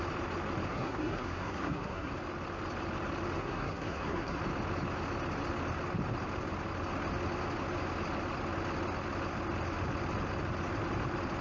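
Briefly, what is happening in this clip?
Caterpillar 3116 inline-six turbo diesel engine of a Chevrolet C6500 truck idling steadily.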